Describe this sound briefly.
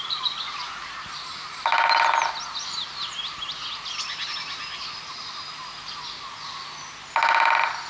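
Great spotted woodpecker giving short, sharp 'kik' calls.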